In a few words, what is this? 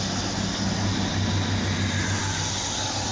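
diesel train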